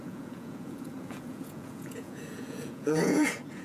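A man clears his throat once, harshly, about three seconds in, his mouth burning from an extremely spicy curry.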